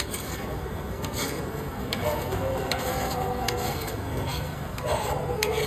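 Metal utensil stirring and scraping in a pan of egg curry, with irregular sharp clinks against the metal, over a steady low rumble.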